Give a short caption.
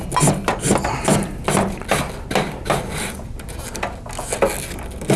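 SJ cable being pushed through a small connector on a mini split condenser's side panel.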